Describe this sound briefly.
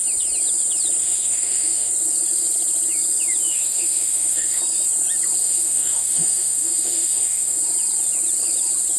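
Steady high-pitched drone of insects in the bush.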